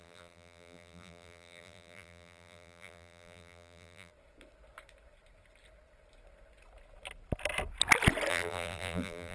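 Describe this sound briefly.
Underwater sound through the housing of a speargun-mounted camera: a low water background with scattered faint clicks and a steady faint hum.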